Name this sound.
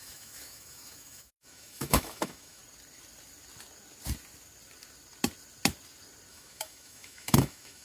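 knocks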